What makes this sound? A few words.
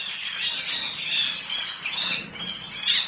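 baby monkey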